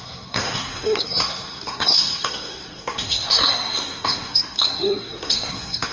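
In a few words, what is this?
badminton racket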